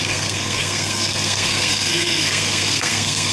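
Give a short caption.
Gram-flour-battered green chillies (mirchi bajji) deep-frying in hot oil.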